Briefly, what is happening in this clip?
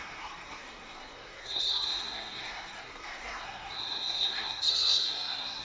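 Wrestling-hall din of voices and shouting coaches, with several short shrill whistle blasts from referees.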